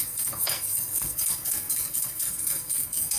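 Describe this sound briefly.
Wire whisk beating a cream sauce in a stainless steel saucepan, its wires clicking rapidly against the sides and bottom of the pan.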